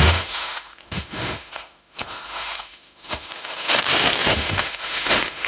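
Boots crunching in snow, then heavy hot-tent fabric being unrolled and pulled about, rustling and crinkling in uneven bursts, loudest about four seconds in.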